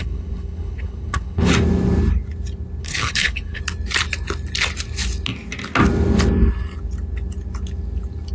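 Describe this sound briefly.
Sticky slime being peeled from a plastic mold and squeezed by hand, giving many small crackles and pops, with three longer, duller sounds among them.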